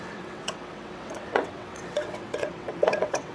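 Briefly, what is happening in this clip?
Irregular metallic clicks, taps and knocks of a new blade and its fastening being handled and fitted onto a metal-cutting chop saw.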